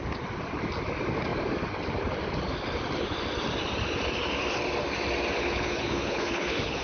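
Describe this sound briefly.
Roadside outdoor noise: a steady low rumble of wind on the microphone mixed with distant traffic.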